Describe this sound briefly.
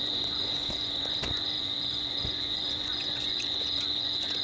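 Night chorus of crickets trilling steadily on one high pitch, under a faint steady low hum.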